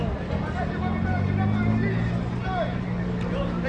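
Peugeot 208 Rally4's turbocharged three-cylinder engine idling steadily, with crowd chatter around it.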